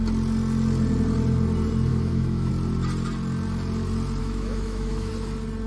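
Hydraulic scrap metal baler's power unit running under load as the ram pushes a compressed bale of scrap metal out of the chamber. A steady hum carries a deeper labouring drone that swells about a second in and eases off toward the end.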